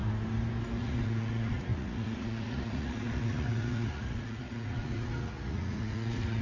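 A steady low engine hum with a pitch that shifts slightly every second or two, over general outdoor background noise.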